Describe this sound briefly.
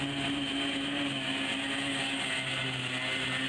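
John Deere 7500 self-propelled forage harvester running under load, chopping grass and blowing it into a silage wagon, mixed with the tractor pulling the wagon alongside. It is a steady heavy engine drone.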